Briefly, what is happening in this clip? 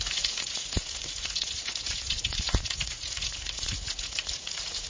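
Sausages sizzling on a disposable foil barbecue: a steady hiss of frying fat with many small crackles and pops.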